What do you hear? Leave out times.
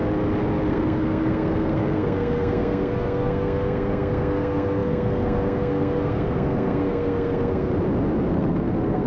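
Yamaha R1 sportbike's inline-four engine running at fairly steady revs while riding, with heavy wind rush. The pitch shifts in small steps a couple of times.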